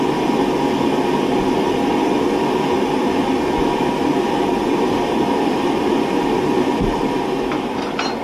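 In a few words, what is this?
forge fire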